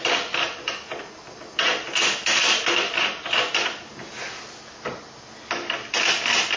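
Rapid light metallic clicks and taps, in runs of several a second broken by a short pause, as an RCBS full-length sizing die is put into a reloading press and turned down its threads.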